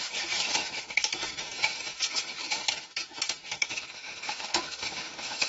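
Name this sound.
whisk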